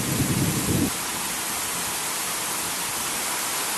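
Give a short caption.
Heavy rain on a corrugated tin roof, a steady hiss throughout.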